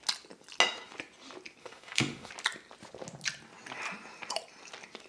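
Close-up chewing of a mouthful of chicken and rice: irregular wet mouth clicks and crunches. There is a brief ringing clink about half a second in, from the fork against the ceramic bowl.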